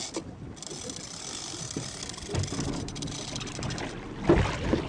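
Big-game fishing reel clicking rapidly with a ratchety whir as line is worked under load from a hooked bluefin tuna. A single thump about four and a half seconds in.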